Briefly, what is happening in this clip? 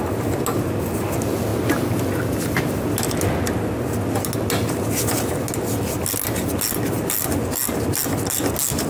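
Hand ratchet clicking as it runs in the bolt that holds the power steering pressure hoses to the steering rack.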